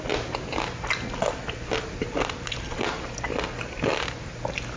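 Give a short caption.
Crackling skin of oven-baked pork belly being bitten and chewed close to the microphone: a dense run of sharp, irregular crunches between the chewing.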